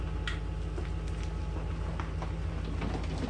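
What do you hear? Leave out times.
GMC Sierra 2500 HD pickup's engine running steadily as the truck moves off, with scattered clicks and crunches of its tyres on gravel.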